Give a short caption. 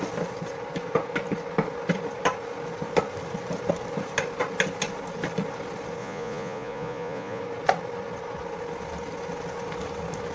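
Shrimp paste sautéing in a stainless steel pan on a portable electric cooktop: a steady hum from the cooker with scattered sharp pops and clicks from the sputtering paste and a wooden spoon stirring against the pan.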